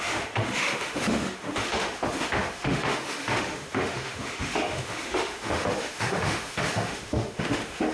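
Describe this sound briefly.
Footsteps and irregular knocking and clattering in a room with a wooden floor.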